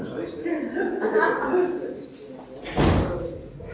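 Low, indistinct talking, then a single heavy thump about three seconds in, echoing briefly in the room.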